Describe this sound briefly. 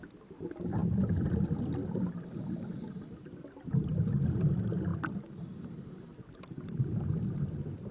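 A scuba diver breathing underwater through a vintage twin-hose regulator.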